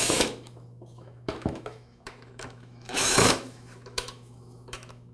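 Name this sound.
cordless screwdriver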